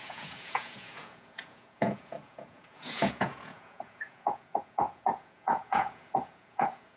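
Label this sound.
whiteboard marker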